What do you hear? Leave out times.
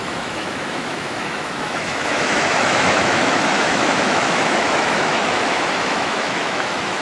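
Small waves breaking and washing up a shallow beach.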